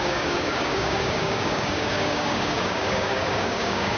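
The HSBC Rain Vortex indoor waterfall pouring steadily: a dense, even rush of falling water.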